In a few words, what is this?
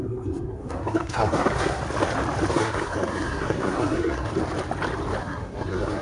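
water splashing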